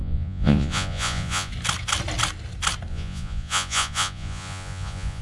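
Quick footsteps of boots crunching on sandy gravel, about a dozen steps over some three seconds, then stopping, over a steady low rumble.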